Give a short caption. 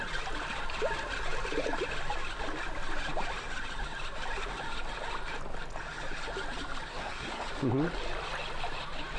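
Sea water splashing and lapping against a rocky shore while a hooked fish is played on a spinning rod and reeled in.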